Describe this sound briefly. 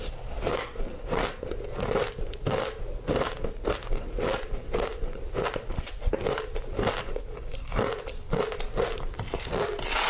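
A person chewing a mouthful of shaved ice coated in matcha powder, close to the microphone.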